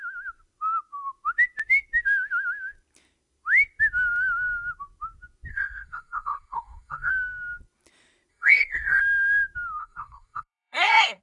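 A person whistling a wandering tune, with warbling held notes, several quick upward swoops and short pauses between phrases. Near the end comes a short tone that rises and falls in pitch.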